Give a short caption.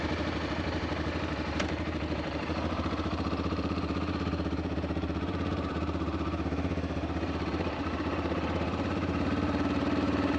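Single-cylinder dual-sport motorcycle engine running at riding pace on a dirt track, with surface and wind noise.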